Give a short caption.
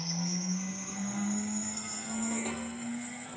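ATC CNC router's spindle motor spinning up: a steady whine that climbs slowly in pitch as the spindle ramps up to cutting speed.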